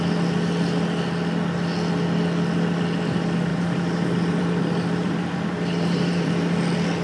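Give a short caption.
1992 Toyota Camry's 3.0-litre V6 (3VZ-FE) idling steadily under the open hood, with no revving.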